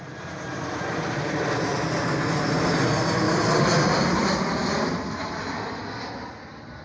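Jet aircraft passing by: a rushing roar that swells up over about two seconds, holds, then fades away.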